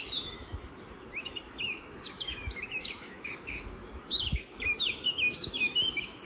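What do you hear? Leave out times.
Wild songbirds singing in a dense chorus of short, high chirps and phrases that overlap throughout, over a faint steady outdoor background.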